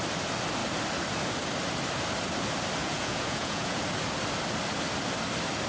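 Large waterfall in heavy flow, white water pouring over stepped rock ledges: a steady, even rush of falling water.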